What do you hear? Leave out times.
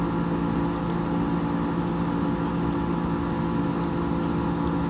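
ASP 91AR two-stroke glow engine on a model aeroplane idling steadily at an even pitch.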